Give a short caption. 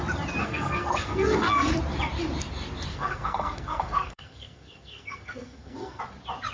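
Aseel chickens clucking, with many short high chirps between the clucks.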